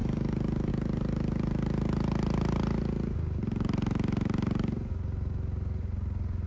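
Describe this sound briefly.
Royal Enfield Classic 500's single-cylinder engine and exhaust under way, revving up and easing off several times, with stretches of steady running in between.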